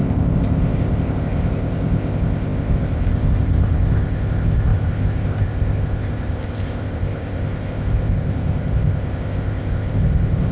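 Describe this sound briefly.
Car interior noise while driving: steady road and engine rumble with a low engine hum that rises and falls in pitch as the speed changes.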